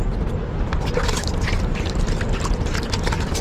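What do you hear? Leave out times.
Water poured from a plastic mug splashes over a scored raw fish on a wooden chopping board as hands rub it clean, making many short irregular wet splashes and taps. A steady low rumble runs underneath.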